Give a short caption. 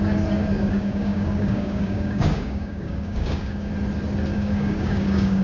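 Scania K230UB single-deck bus underway: its diesel engine running with a steady hum and low road rumble.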